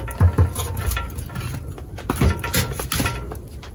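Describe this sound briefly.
Scattered knocks, clunks and rustles from tending a wood stove, its firebox door open and the fire worked.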